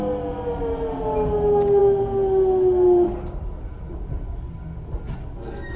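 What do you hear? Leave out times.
Toshiba GTO-VVVF inverter of a Hankyu 8000 series train whining, heard from inside the car, with a stack of tones falling steadily in pitch as the train brakes into a station.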